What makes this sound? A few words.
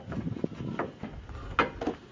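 dump bed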